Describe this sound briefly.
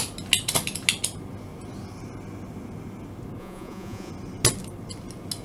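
Sharp clicks and clacks of a spring-loaded desoldering pump and soldering iron worked against a small circuit board while a tuning capacitor is desoldered, over a steady low hum.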